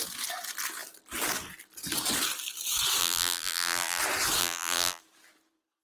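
Polythene wrap crinkling and tearing as it is pulled off, in several rustling bursts that stop about four and a half seconds in.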